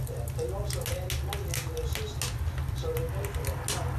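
A mink chewing food: a string of sharp, irregular crunching clicks, about ten in four seconds.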